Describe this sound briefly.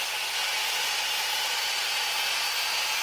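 Machine polisher running steadily with its pad rubbing over car window glass during glass polishing; an even, unbroken whirr with a few constant high tones and no change in speed.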